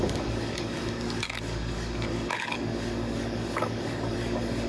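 A handful of sharp clicks and knocks from a screwdriver and hands working on a vacuum cleaner's plastic housing, the loudest about halfway through, over a steady low hum.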